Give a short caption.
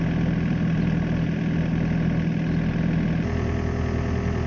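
Diesel engine of a Komatsu PC50MR-2 midi excavator idling steadily.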